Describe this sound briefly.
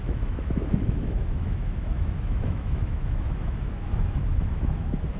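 Wind from the paraglider's airspeed buffeting a camera microphone in flight: a steady, heavy low rumble of wind noise that swells and dips.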